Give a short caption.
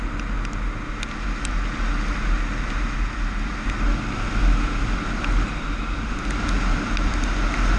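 Motorcycle riding along with its engine running and wind rushing over the microphone.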